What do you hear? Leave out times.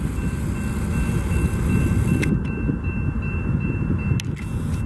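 A steady low rumble, with a faint steady high-pitched tone above it and a few sharp clicks at irregular moments.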